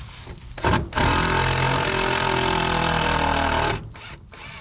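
Cordless drill backing out a screw from the underside of a wooden brooder: a brief blip of the motor about a second in, then it runs steadily for about three seconds, its pitch sagging a little under load, and stops.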